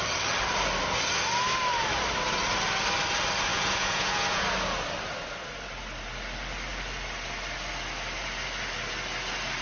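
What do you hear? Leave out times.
A 1964 Ford Thunderbird's 390 V8 idling steadily.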